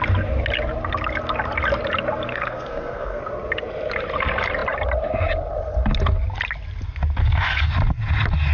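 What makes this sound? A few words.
boat engine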